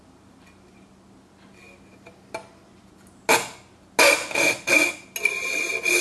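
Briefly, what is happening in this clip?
Jeweler's saw with a very fine blade cutting copper-clad circuit board held in a vise.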